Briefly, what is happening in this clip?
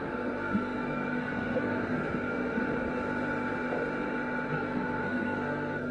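Steady machinery drone heard underwater, a hum of several held tones.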